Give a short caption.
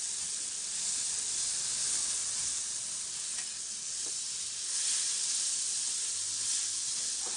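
Noodles, cabbage, potato and meat frying on a hot iron griddle: a steady sizzle, with now and then the click and scrape of metal spatulas as they toss the food.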